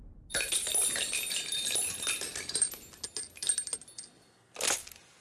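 Loose metal bullet cartridges clinking and clattering against one another on a wooden tabletop in a quick, irregular run of small metallic clicks, ending in one louder sharp metallic hit about four and a half seconds in.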